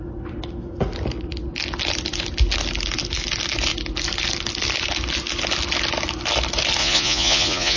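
Clear plastic cellophane wrap on a stack of trading cards being picked at and torn open by fingers. A few light clicks come first, then dense crinkling and crackling from about two seconds in.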